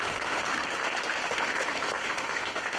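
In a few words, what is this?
audience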